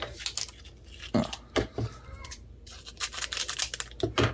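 Foil Pokémon trading card booster pack wrapper crinkling and being torn open in a series of short rips and crackles, loudest about one and a half seconds in and again near the end.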